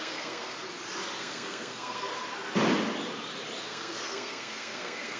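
1/10-scale electric 4WD RC buggies racing on an indoor dirt track: the steady whine of their electric motors and the hiss of tyres on dirt, echoing in a large hall. A single loud thump about two and three-quarter seconds in stands out above it.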